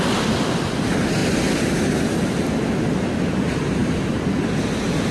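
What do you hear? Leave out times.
Sea surf breaking onto a sandy beach and low rocks.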